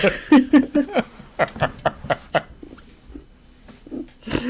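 People laughing together, a run of quick breathy laughs that die away after about two and a half seconds, with a short spoken word near the end.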